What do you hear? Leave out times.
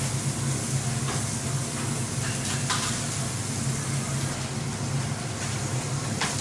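Whole chickens sizzling on a hot grill as marinade is brushed on.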